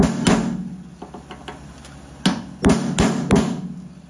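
Hammer striking a hand-held punch against the lathe's metal housing, eight sharp blows in two groups of four: center-punching the spot for a hole to be drilled.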